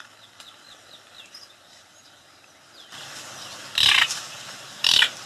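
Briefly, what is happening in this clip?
Short, sharp animal calls, most likely a bird.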